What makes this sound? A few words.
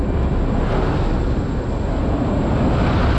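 aircraft wind noise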